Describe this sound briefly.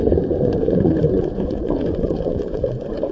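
Muffled underwater rumble and gurgling of water moving around a camera held underwater, continuous and uneven, with almost nothing in the higher sounds.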